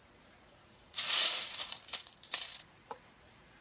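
Glass marbles handled on a painted wooden pegboard: a short rattling clatter of marbles knocking together about a second in, then three sharp glassy clicks.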